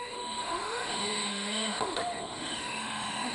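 Electric motors and linear servos of a Hobby Engine RC excavator whining as the arm works, the pitch gliding up and down as the servos change speed. Two sharp clicks a little past halfway are the loudest sounds.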